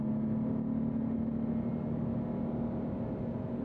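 A 2013 Scion FR-S's 2.0-litre flat-four boxer engine drones at steady revs, heard from inside the cabin along with road rumble.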